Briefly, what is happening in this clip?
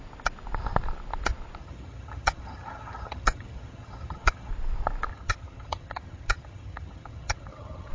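Irregular sharp clicks over a steady low rumble, with a few brief muffled noises.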